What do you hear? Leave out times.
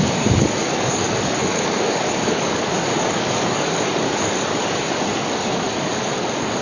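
Spring-fed mountain stream rushing over rocks in a steady torrent.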